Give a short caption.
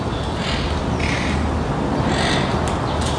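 Monk parakeets giving a few faint, harsh squawking calls, about four in all.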